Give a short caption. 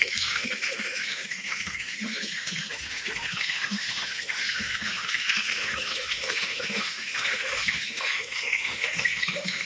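Running water trickling and splashing steadily in a concrete fish pond as it is being drained.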